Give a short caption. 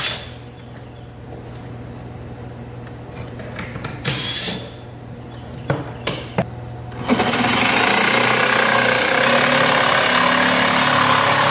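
A cordless drill whirs in several short bursts on the screws of the cabinet's toe kick.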